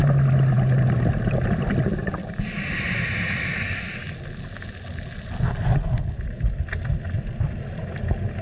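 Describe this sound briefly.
Underwater sound on a scuba dive: a steady low rumble of water noise.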